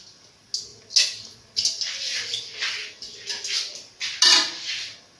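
Metal kitchenware clinking and knocking against a steel pot: two sharp knocks, about a second in and again about four and a half seconds in, with softer handling noises between.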